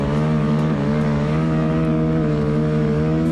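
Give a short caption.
A dirt bike's engine held at high revs as the bike skims across water.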